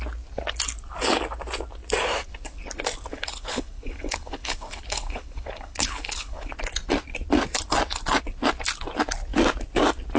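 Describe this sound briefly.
Close-miked eating: crisp crunching bites and chewing of fried food, irregular throughout.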